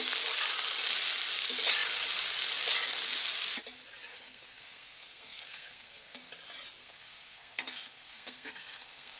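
Cut pulla vegetable pieces sizzling in hot oil in an aluminium wok while a metal spatula stirs them, with scraping strokes against the pan. The sizzle drops to a quieter level about three and a half seconds in, with a few knocks of the spatula near the end.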